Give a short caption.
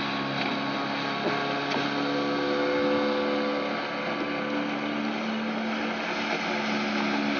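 A small motorboat's engine heard across open water, its note rising and falling as the boat circles and changes speed, with wind on the microphone.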